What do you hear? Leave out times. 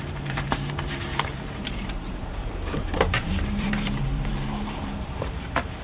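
Light rustling and soft taps of paper and card being handled on a cutting mat, over a steady low hum.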